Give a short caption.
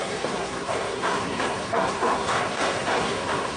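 Steady bubbling and trickling of aquarium water from an air stone and filter.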